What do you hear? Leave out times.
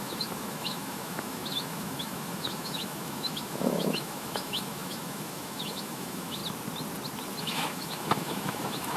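Newborn chicks peeping faintly, with many short high cheeps scattered throughout.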